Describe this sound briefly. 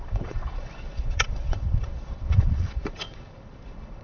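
Carbon fishing pole being handled and shipped back in sections: a series of sharp clicks and knocks.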